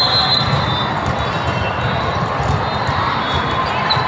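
Busy sports-hall din: crowd chatter and volleyballs thudding on courts all around, echoing in the large hall, with a brief high tone near the start.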